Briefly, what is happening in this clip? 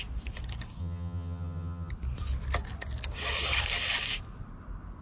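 Fishing reel being cranked by hand to wind in line.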